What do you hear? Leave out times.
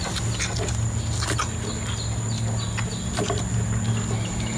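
Calves suckling and mouthing at a milk bottle: irregular wet sucking and smacking noises with a few sharp clicks, over a steady low hum.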